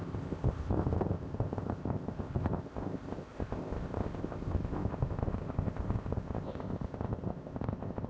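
Wind buffeting the microphone through the open window of a moving vehicle, over its engine and road noise.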